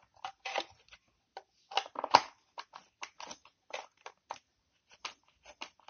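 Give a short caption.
Screwdriver driving a small screw through a plastic dustpan's handle socket into a broom handle.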